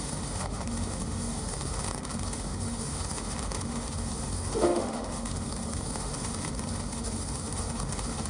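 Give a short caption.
Gasless flux-cored arc welding on a steel beam: the arc's steady frying crackle.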